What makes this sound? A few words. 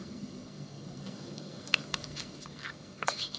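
creamer cup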